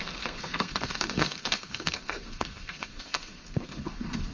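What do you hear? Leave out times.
Dry crackling and rustling on leaf-littered ground.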